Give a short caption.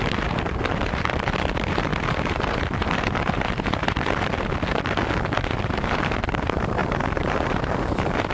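Steady wind buffeting the microphone on a motorboat under way, with the outboard engine and rushing water underneath.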